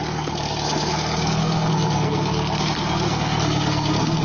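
UAZ off-roader's engine running at low revs as it crawls through mud past the camera, slowly growing louder as it comes closer.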